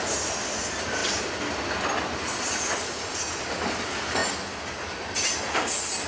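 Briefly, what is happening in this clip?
Freight cars rolling past close by: a steady rumble and clatter of steel wheels on the rails.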